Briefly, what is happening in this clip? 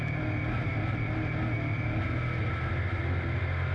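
Dirt-track sportsman modified's GM 602 crate V8 engine racing, heard from inside the cockpit.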